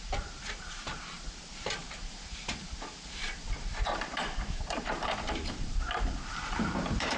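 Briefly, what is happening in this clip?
Scattered wooden knocks and clatter as a wooden sliding barn door frame is propped against the barn and a metal ladder is set against it and climbed.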